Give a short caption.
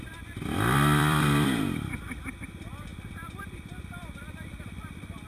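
Dirt bike engine idling steadily.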